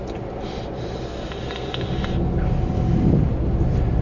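Car cabin road and engine noise, a steady low rumble that grows louder about halfway through as the car picks up speed.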